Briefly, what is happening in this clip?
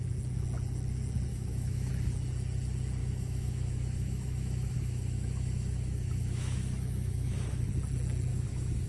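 Fishing boat's outboard motor running steadily with the boat under way, a low, even drone over the wash of water.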